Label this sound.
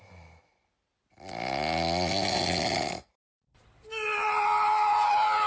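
snoring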